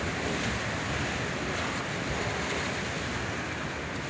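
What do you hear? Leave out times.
Heavy rain and strong gusting wind of a sudden thunderstorm.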